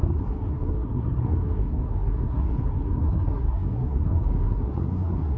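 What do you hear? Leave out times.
Toyota car driving at speed, heard from inside the cabin: a steady low rumble of engine and road noise.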